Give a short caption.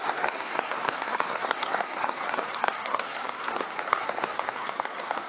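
Audience applauding steadily: dense, even clapping that holds without letting up, in ovation for a concerto soloist's bow.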